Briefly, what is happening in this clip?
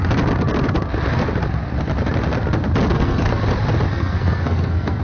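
Fireworks display: a dense, unbroken barrage of bangs and crackles from many shells bursting at once.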